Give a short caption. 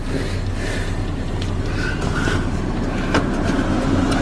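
Plastic dash-panel clips clicking as the trim around the headlight switch is pressed into place.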